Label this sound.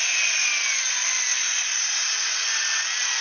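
power saw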